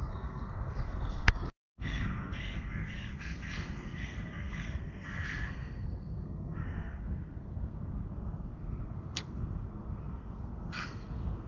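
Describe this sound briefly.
Crows cawing.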